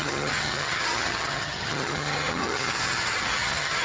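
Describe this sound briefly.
A 2002 Porsche 911 Carrera's 3.6-litre flat-six is revved several times in two bursts, its pitch climbing and falling with each blip, heard first at the tailpipes.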